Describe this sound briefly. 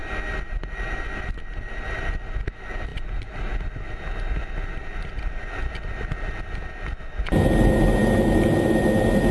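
F-16 fighter jet engine and airflow heard inside the cockpit during approach and runway rollout: a steady rush with a high whine.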